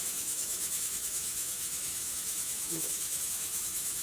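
Stovetop pressure cooker hissing steam through its valve, a steady high hiss with a fast, even pulsing. The cooker is up to pressure, cooking the beef.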